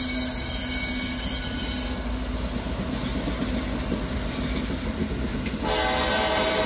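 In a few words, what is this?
train horn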